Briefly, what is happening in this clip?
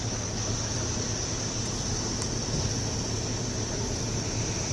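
Fire trucks' engines running at a fire scene: a loud, steady low drone that holds without change.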